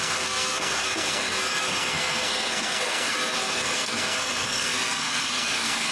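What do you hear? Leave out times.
Xiaomi Mi Robot Vacuum running: a steady whirr of its suction fan and brushes with a few faint steady tones, as it moves along the wall edge.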